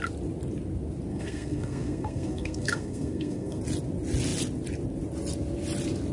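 Water dripping and wet squishing over a steady low rush of water, with a few brief splashy hisses.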